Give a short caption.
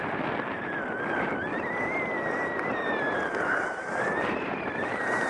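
Wind rushing over the microphone of a skier's camera at speed, mixed with skis sliding and scraping over packed snow on a downhill run. A faint wavering whistle rides on top.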